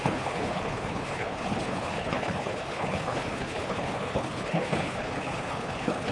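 Steady, even hiss like rain, with a few faint clicks, cutting off abruptly near the end.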